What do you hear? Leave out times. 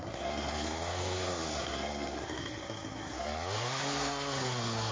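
Stihl two-stroke chainsaw carving into a cedar stump, run at high revs.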